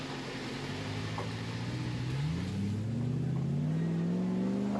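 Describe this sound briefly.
Off-road side-by-side buggy's engine running as it is driven over a dirt track.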